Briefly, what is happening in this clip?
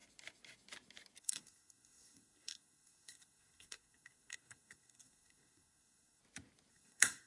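A small screwdriver turning in tiny screws and handling the small metal and plastic parts of a portable cassette player's mechanism: an irregular scatter of faint clicks and light scrapes.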